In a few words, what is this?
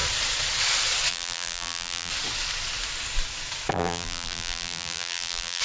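wok frying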